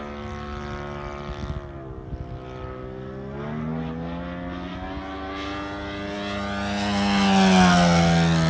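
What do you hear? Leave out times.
A model airplane's .90 Magnum four-stroke glow engine running in flight, its pitch rising and falling as the throttle and distance change.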